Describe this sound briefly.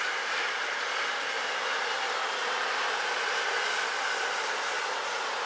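Double-deck car-carrier freight wagons rolling past on the rails, a steady, even rush of wheel and rail noise with no distinct clicks.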